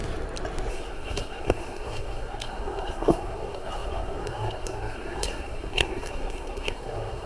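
Close-miked chewing and mouth sounds of a person eating a mouthful of rice and mashed pumpkin leaves by hand, with many small sharp clicks from lips and tongue.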